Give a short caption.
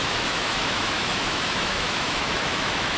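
Waterfall pouring onto boulders into a pool: a steady, unbroken rush of falling water.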